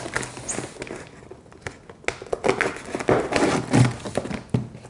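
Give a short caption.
Scissors slicing and tearing packing tape on a cardboard box, with cardboard and tape crinkling in irregular bursts and sharp clicks as the box is handled and its flaps pulled open.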